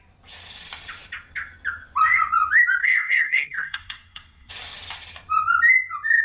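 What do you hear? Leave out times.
Male white-rumped shama (murai batu) singing in about a dozen separate phrases of rapid trills, slurred whistles and chattering notes.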